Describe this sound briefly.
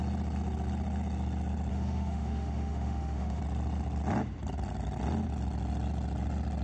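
The jet boat's 468 cubic-inch big-block V8 running loud and steady for long stretches, heard across several cut-together clips.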